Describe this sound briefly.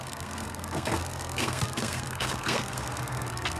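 Yanmar diesel engine of a John Deere Gator running with a steady low drone, not running smoothly. Several short clicks and taps from hands and tools working at the engine are heard over it.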